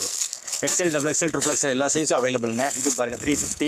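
Plastic packets of garments crinkling and rustling as they are handled and shifted, under a man talking.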